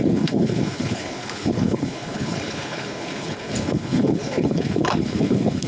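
Wind buffeting the microphone, and near the end a single sharp click of a golf club striking the ball off the tee.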